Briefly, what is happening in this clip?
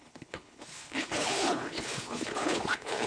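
Zip on a Ryobi fabric tool bag being pulled open, with rustling and handling of the bag.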